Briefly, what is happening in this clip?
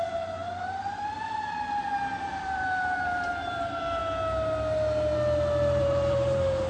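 Fire engine's mechanical Federal Q siren winding up and coasting down.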